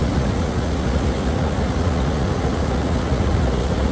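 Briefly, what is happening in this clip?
Snowmelt creek water cascading over granite at the brink of a waterfall: a loud, steady rush of white water.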